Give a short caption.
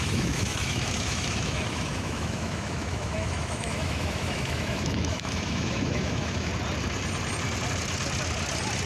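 Steady low rumble of truck engines, with people's voices in the background.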